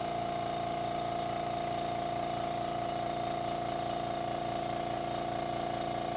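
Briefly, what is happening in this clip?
Makita MAC700 oil-lubricated air compressor running steadily with its air valve shut, pumping up its tank. It is a continuous, even hum with no pauses: the compressor is building tank pressure toward its cut-out.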